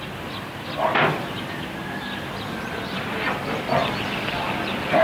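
A dog barking a few times at intervals, with the sharpest, loudest sound about half a second in, over faint background noise.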